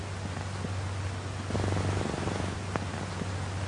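A steady low electrical hum, with a short rough, rapidly pulsing buzz about two seconds in and a single faint click near the end.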